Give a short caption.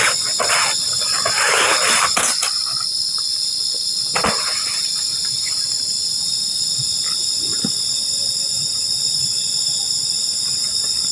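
A steady, high-pitched chorus of night insects trilling at several pitches at once.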